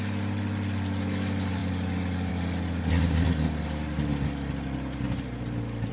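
Police jeep's engine running steadily as it drives on a dirt track and pulls up, with a louder rougher surge about two and a half seconds in.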